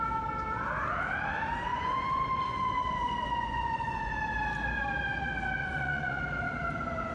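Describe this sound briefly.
Fire engine's mechanical siren wailing: each time it is wound up it climbs quickly.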